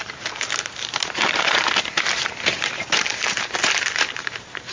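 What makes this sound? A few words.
grilling meat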